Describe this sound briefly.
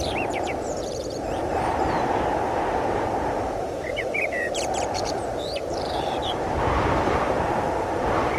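Outdoor nature ambience: a steady low rushing like wind, with small birds chirping in three short groups of calls.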